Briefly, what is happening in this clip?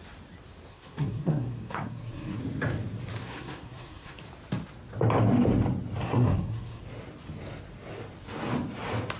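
Handling noises as a flat-free tire on its rim is lifted and fitted onto a wagon axle: scattered light knocks, scuffs and rustling.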